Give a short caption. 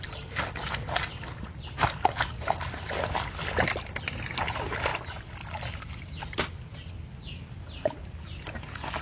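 Shallow water sloshing and splashing unevenly, with scattered sharp wet clicks and knocks.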